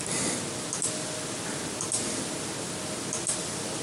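Three faint computer mouse clicks about a second apart, each a quick double tick, over near silence.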